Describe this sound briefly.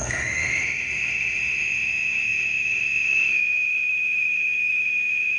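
A run of different frogs and toads calling, one after another. First a green tree frog gives quick repeated calls that bend in pitch.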